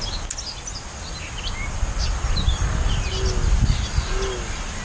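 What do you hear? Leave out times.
Outdoor pond-side ambience: small birds chirping over a low rumble on the microphone.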